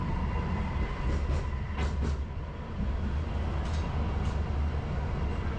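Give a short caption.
Tram running along its rails: a loud, steady low rumble with a faint steady whine above it and scattered sharp clicks from the wheels on the track.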